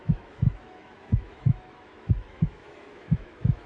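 Slow heartbeat, a paired low thump (lub-dub) repeating about once a second, four beats in all.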